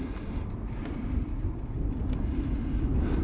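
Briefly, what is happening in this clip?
Wind buffeting the microphone of a camera on a moving bike, a steady low rumble.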